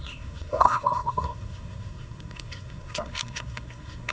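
Peruvian guinea pig biting and chewing a raw fennel bulb, a run of crisp crunches in the second half. A short chirping call about a second in is the loudest sound.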